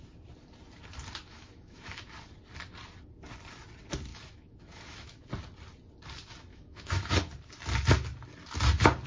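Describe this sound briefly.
Kitchen knife chopping leafy greens on a plastic cutting board.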